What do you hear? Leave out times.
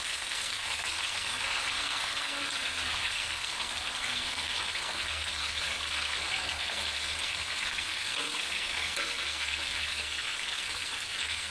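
Chicken pieces deep-frying in hot oil in an aluminium wok: a steady bubbling sizzle.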